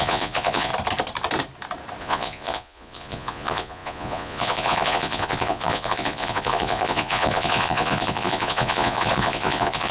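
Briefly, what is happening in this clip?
Fast typing on a computer keyboard: a dense, continuous run of key clicks.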